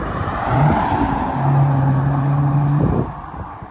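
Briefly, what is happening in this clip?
An Audi SQ5's six-cylinder engine and aftermarket exhaust as the car drives past.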